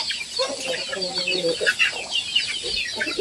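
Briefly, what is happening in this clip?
Indonesian kampung (village) chickens clucking, with many high chirps all through.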